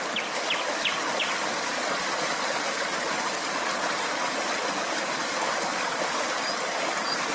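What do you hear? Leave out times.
Stream water flowing and trickling steadily.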